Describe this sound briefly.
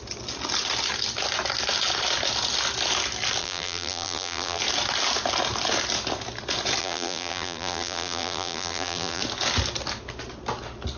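Clear plastic wrapper being peeled and crumpled off a stack of football trading cards.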